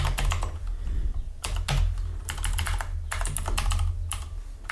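Computer keyboard typing: runs of quick keystrokes broken by short pauses.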